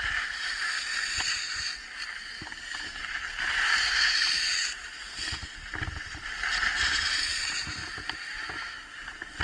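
Skis scraping and hissing over groomed snow, swelling with each turn about every three seconds, with wind buffeting the microphone.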